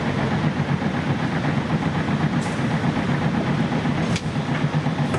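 Twin-head bottle filling machine and its conveyor running: a steady, dense mechanical hum with a few sharp clicks, the clearest about four seconds in.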